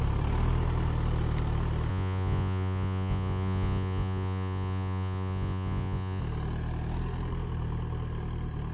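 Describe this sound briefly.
Diesel tractor engine running steadily as the tractor pulls cage wheels through a flooded paddy field.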